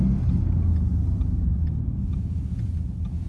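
Ford Mustang driving, its engine and road noise a steady low rumble heard inside the cabin.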